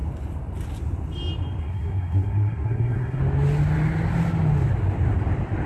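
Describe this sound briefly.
Low, steady rumble of road traffic, with one car passing by.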